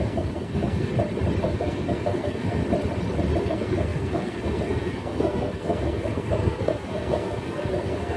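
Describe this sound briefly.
A moving Indian passenger train, heard from beside an open coach door: its wheels clatter and rumble steadily over the rails and points.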